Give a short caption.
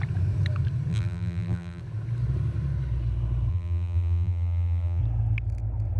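Off-road vehicle engine running at low revs.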